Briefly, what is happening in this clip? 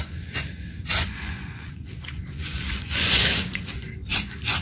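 Aerosol can of Rust-Oleum spray paint hissing in many short bursts, with a few longer sprays, as paint is laid on in quick passes.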